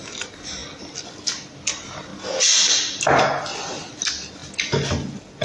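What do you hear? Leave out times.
A person chewing and eating with her hands: irregular small mouth clicks and smacks.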